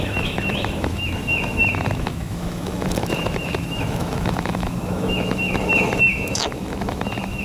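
A small songbird singing phrases of fast, short high notes, about six a second, over a background of crackling rustles.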